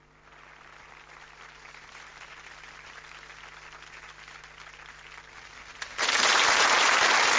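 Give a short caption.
A faint noisy background with a steady low hum.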